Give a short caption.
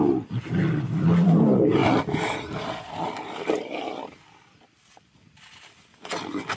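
Two tigers fighting, snarling and roaring.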